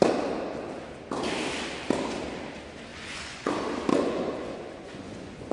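Tennis balls struck by rackets and bouncing on the court during a doubles serve and rally: six sharp pops, the first (the serve) about a quarter-second in. Each pop echoes in the large indoor tennis hall.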